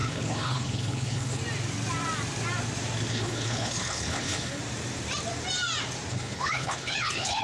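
Children's high voices chattering and calling out in short bursts, busier near the end, over a steady low hum.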